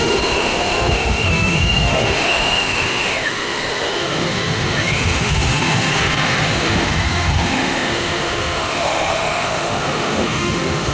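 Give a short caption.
Two EGO cordless battery leaf blowers running, blowing water off a car's wet bodywork with a steady rush of air.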